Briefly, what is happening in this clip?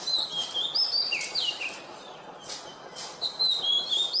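Oriental magpie-robin (kacer) singing a continuous run of varied, clear whistled phrases. A buzzy rattling trill breaks in several times.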